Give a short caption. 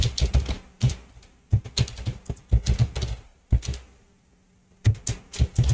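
Computer keyboard typing: several bursts of rapid keystrokes, separated by short pauses.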